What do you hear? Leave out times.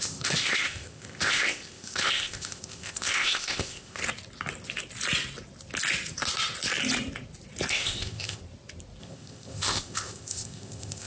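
Glossy slime squeezed, stretched and peeled by hand: sticky, wet crackles and pops.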